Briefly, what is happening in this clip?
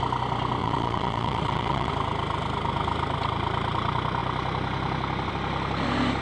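A motor running steadily, with a high whine whose pitch drifts slowly up and down.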